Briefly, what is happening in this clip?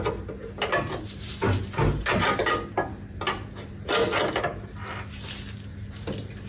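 Irregular metallic clinks, taps and scrapes as washers and bushes are worked by hand into the bolt hole between a Mahindra Scorpio's steel tie member and its chassis rail, over a faint steady hum.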